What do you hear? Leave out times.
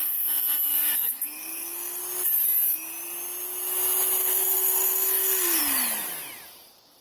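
Handheld rotary tool running an abrasive cut-off wheel through the tip of a revolver firing pin, cutting about 1/16 inch off the worn end to leave a flat face: a steady high motor whine with a gritty grinding hiss.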